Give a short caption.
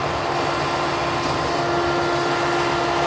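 Steady machine-like hum with a constant whine over a noisy rush, unbroken and without speech.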